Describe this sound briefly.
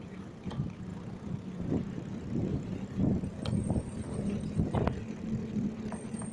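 A bicycle ridden over paving slabs, rattling and knocking over the joints, against city traffic.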